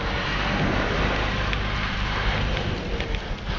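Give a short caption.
Wind buffeting the microphone of a camera on a moving bicycle, a steady low rushing noise.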